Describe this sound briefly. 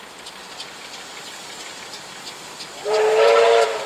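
Two steam locomotives, NSW 59 class 5917 and Victorian R class R766, running side by side on parallel tracks.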